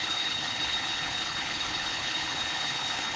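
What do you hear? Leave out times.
Power drill running steadily, boring a screw hole through the metal wall of an ammo box, with a thin high whine over the motor. The bit is dull and cuts slowly.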